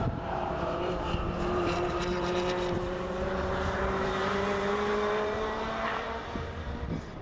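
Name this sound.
race car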